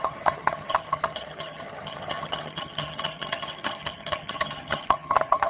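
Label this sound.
clinking objects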